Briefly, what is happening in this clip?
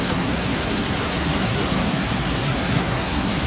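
Dunhinda Falls heard from the approach path.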